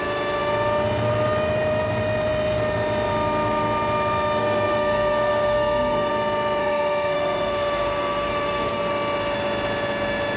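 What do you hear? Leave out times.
Hummingbird helicopter with a V8 engine heard from on board in flight: steady engine and rotor noise with a high whine that drifts slightly in pitch.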